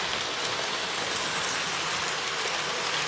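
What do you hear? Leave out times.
Postwar Lionel 623 NW2 switcher running a long train of O-gauge freight cars on three-rail tubular track.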